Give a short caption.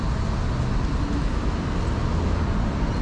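Street traffic: a steady low rumble of road vehicles.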